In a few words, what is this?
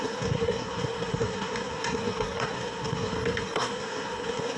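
cooktop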